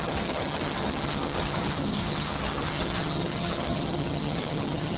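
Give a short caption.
Storm surf: a rough sea with waves breaking continuously against a rocky shore, in a steady roar with no single standout crash. Strong wind rumbles on the microphone underneath.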